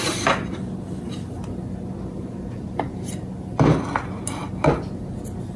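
A few sharp knocks and clicks of things being handled on a hard kitchen counter, with a short hiss at the start. The loudest knock comes about three and a half seconds in and another follows about a second later.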